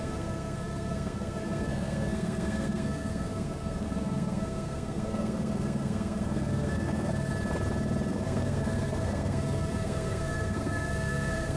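Helicopter engine and rotor noise heard from inside the cabin: a steady low drone with a few thin steady whining tones above it.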